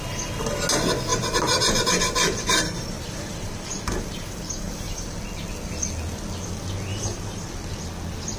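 Jackfruit pancakes frying on a flat iron pan: a steady hiss with faint scattered crackles. About half a second in there is a burst of scraping and rubbing that lasts about two seconds.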